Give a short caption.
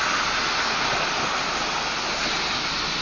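Steady rush of muddy floodwater from a burst dam pouring across a road, with a truck engine running underneath as a low hum.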